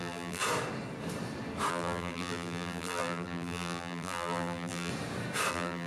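Sharp, forceful exhales of a man doing kettlebell snatches, about one every second and a quarter, in time with the reps. Every other breath is stronger.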